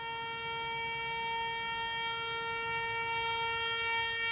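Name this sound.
train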